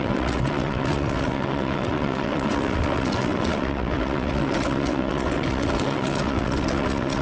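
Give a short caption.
Clear plastic packaging and its card backing rustling and crinkling as they are handled, in scattered small ticks, over a steady background hum.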